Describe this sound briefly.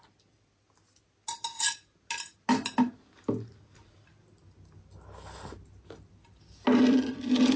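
Metal chopsticks clicking and scraping against a ceramic plate at irregular intervals while noodles are picked up and eaten.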